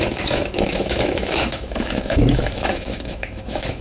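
A folded paper instruction sheet being unfolded and handled, crinkling and rustling in irregular, short crackles. A single dull thump, the loudest moment, about two and a half seconds in.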